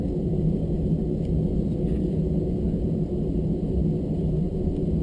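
Airbus A321 cabin noise while taxiing: the CFM56 turbofan engines at idle as a steady low drone with a steady hum, heard from inside the cabin.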